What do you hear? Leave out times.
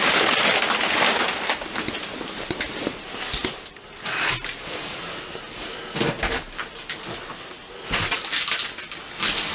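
Footsteps and handling noise in a small, bare room: crackling and crunching of debris and old paper underfoot.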